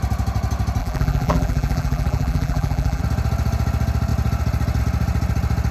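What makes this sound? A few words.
engine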